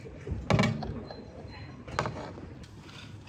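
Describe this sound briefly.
Irregular knocks and clunks of a metal ladle striking the sides of a large aluminium pot as it stirs strawberry jam.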